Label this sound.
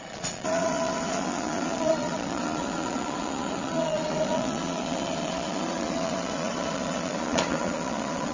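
backhoe loader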